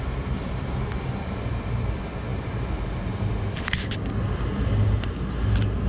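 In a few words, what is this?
car engine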